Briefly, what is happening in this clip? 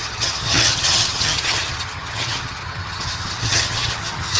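Dry fallen leaves rustling and crackling in quick irregular bursts as a beagle noses and shoves them about, covering something in the leaf litter.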